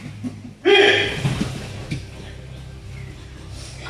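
A single loud shouted call about a second in, over a steady low hum.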